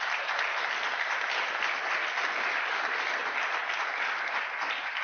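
Audience applauding, a steady round of clapping that eases off slightly near the end.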